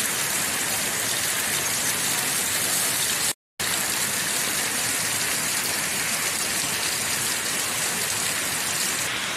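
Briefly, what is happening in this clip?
Steady rushing of a fast, swollen river.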